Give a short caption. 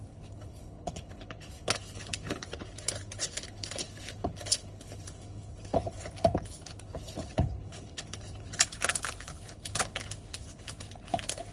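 Unboxing handling sounds: scattered taps, scrapes and rustles of packaging as gloved hands lift an iPad Pro tablet out of its box and turn it over.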